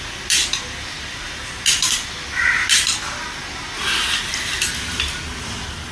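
A small metal spoon clinking and scraping against a little steel cup of batter as it stirs and scoops: several sharp, irregular clinks.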